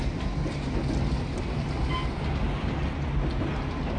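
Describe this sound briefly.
Steam locomotive's whistle sounding several blasts.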